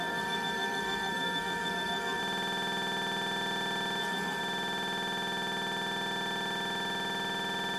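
A loud, unbroken horn-like buzzing tone, held at one pitch without any change.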